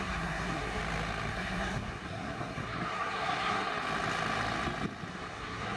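Kirloskar four-cylinder diesel tractor engine running steadily under load while pulling a cultivator, with an abrupt change in the sound about one and a half seconds in.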